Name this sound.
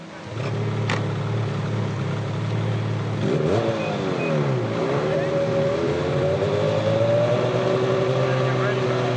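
race car engines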